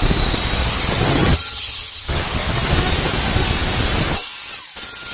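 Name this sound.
power tool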